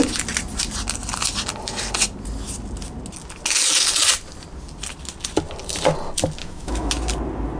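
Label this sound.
masking tape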